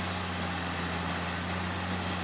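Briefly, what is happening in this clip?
Peterson 5710C horizontal grinder running under load as it grinds logging slash: a steady, loud diesel drone mixed with grinding noise, the engine pitch shifting slightly a few times.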